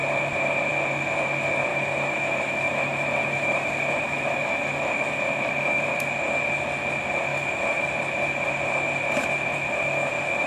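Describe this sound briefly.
Steady machine hum with a high-pitched whine over it, unchanging throughout, with a few faint clicks.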